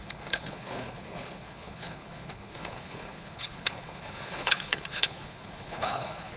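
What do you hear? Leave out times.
Scattered light metallic clicks and taps of hand tools on the valvetrain of a B207E cylinder head while a valve is pushed down to free a rocker arm. These sound over a steady low hum.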